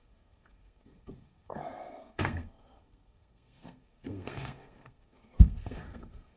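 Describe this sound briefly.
Handling noises of a mirror and its frame being worked on by hand.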